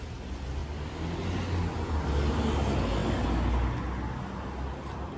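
A car passing on the street, its engine rumble and tyre noise building to loudest around the middle and then fading. Under it is the rustle of a plastic rubbish bag being lifted out of a wheelie bin.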